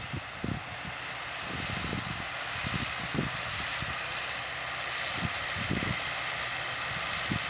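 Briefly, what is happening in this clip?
Tractor engine running under load as it tows a manure spreader whose rear spinners are throwing out cattle manure, growing steadily louder as it approaches.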